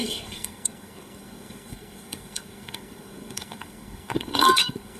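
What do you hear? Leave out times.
Metal twist-off lid of a glass jar being worked open.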